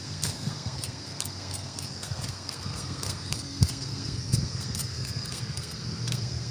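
Insects droning on one steady high pitch, with scattered short clicks and scrapes of a knife working a thin stick.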